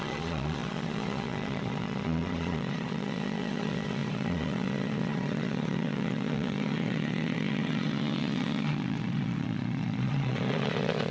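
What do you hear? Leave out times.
Motorcycle engine running steadily under the rider, with road noise, its pitch shifting slowly with speed.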